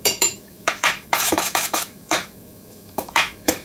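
Metal fork clicking irregularly against a stainless steel bowl while stirring flour into a thick fish-roe batter, about a dozen sharp clinks.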